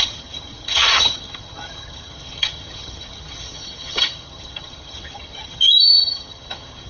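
Rustling and knocking as the awning's fabric canopy and metal support pole are handled, with two louder rustles in the first second or so and fainter clicks after. A short, high bird chirp comes about six seconds in.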